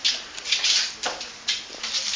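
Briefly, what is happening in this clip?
Burmese kittens playing on a tiled floor: faint, irregular scuffles, taps and rustles from paws skittering on the tiles and a ribbon being batted and dragged.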